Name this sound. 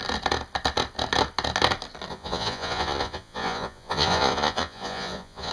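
scratching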